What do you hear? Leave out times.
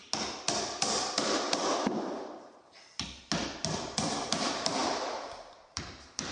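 Hammer driving nails through a sheet of drywall into wooden studs: runs of quick blows.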